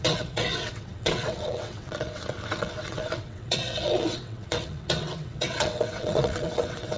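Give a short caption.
A cooking utensil stirring a broth in a pot, scraping and knocking against the pot with irregular clinks.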